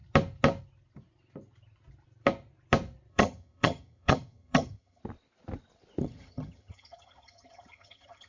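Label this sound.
knocking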